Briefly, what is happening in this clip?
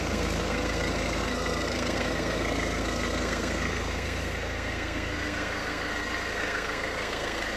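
Alfa Romeo Giulietta engine running steadily at idle from a cold start, with the cold-engine noise the owner is documenting.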